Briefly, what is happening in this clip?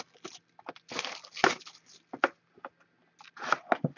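A sealed cardboard trading-card box being cut open and handled: a run of sharp clicks, scrapes and crinkles of cardboard and wrapping.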